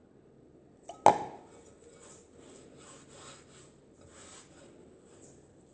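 A single sharp knock from the plastic water cup about a second in, then soft, irregular rustles of hands mixing wet flour dough in a glass bowl.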